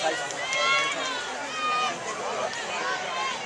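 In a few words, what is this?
crowd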